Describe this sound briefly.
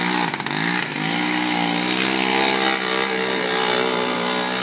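Engine of a Honda single-seat off-road buggy revving up and down as it slides in circles on loose dirt, its pitch rising and falling over and over.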